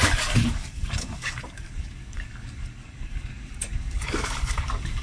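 A hooked barramundi splashing at the surface beside the boat while it is played in: a burst of splashing at the start and another about four seconds in, over a steady low rumble.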